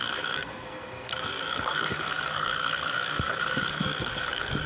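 A steady, high trilling call from an animal cuts off about half a second in and starts again abruptly about a second later. Under it come a few soft, irregular steps on dry leaves and grass.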